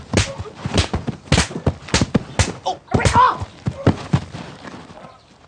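A rapid run of open-hand slaps: sharp smacks about two a second, with a short cry about three seconds in. The slaps thin out after about four and a half seconds, and a short pitched call starts right at the end.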